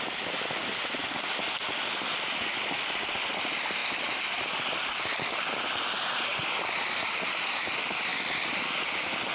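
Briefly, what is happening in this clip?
Snowstorm wind rushing in a steady hiss.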